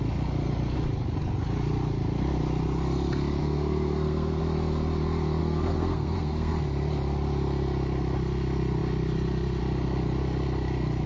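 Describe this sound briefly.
Sport quad's single-cylinder four-stroke engine running at fairly steady revs while riding, with only small shifts in pitch.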